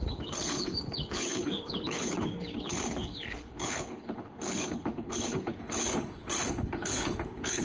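Socket ratchet wrench clicking in repeated back-strokes, about one and a half a second, as bolts on a steel spare-tire carrier bracket are snugged up.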